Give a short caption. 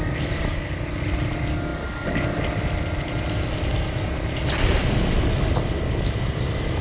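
Suzuki ST250 E-type's single-cylinder engine running at a steady cruise on the road, under heavy low wind rush on the microphone.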